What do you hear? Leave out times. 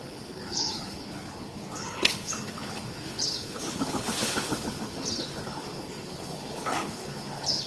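Forest ambience: a steady high insect drone.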